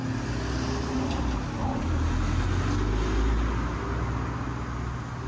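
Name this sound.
traffic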